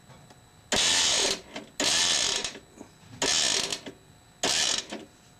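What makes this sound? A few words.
plow lift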